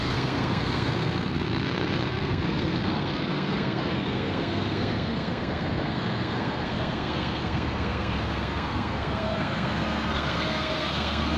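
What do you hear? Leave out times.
Steady vehicle engine and traffic noise on a busy city street, with no break.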